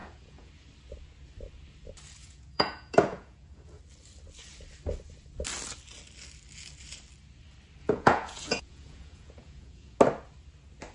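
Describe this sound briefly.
Dishes and glass food containers being set down on a table one after another.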